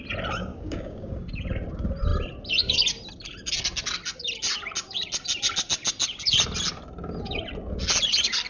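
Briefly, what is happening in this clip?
A flock of caged budgerigars chirping and chattering.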